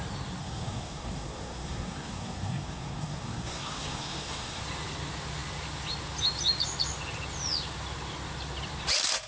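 Outdoor ambience: a steady low rumble under a faint hiss, with a few short high bird chirps and one falling whistle about two-thirds of the way in. Near the end a brief loud rushing burst, then the sound cuts out abruptly.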